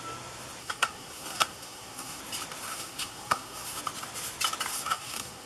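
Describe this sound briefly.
Hard plastic petal-shaped lens hood being handled: irregular light clicks and rubbing of plastic on plastic.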